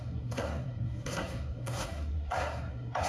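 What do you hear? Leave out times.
Chef's knife chopping cilantro on a wooden cutting board.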